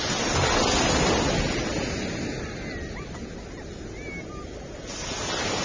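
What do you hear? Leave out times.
Small ocean waves breaking and washing up a sandy beach.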